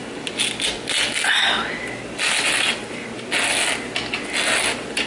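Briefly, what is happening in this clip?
A stainless steel pineapple corer being twisted down into a pineapple.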